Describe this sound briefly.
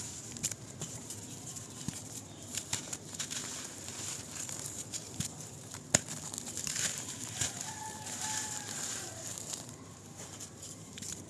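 Dry, gritty dirt clods crunching and crumbling between bare fingers, with many small sharp crackles as the lumps break and loose soil falls. A bird calls in the background a few times.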